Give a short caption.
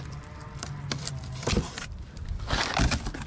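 A cardboard box being cut open with a knife and its flaps pulled back: scattered scrapes, rustles and knocks of cardboard and packing tape.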